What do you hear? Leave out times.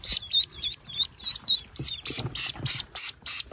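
A newly hatched duckling peeping.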